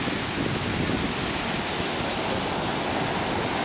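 Surf breaking on a sandy beach: a steady, loud rush of waves with no let-up.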